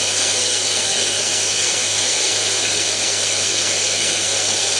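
Veal schnitzels and sage potatoes frying in pans on a gas hob: a steady, even sizzle.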